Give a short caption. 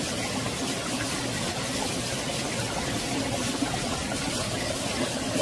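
Mountain valley stream flowing steadily, a calm, continuous rush of water.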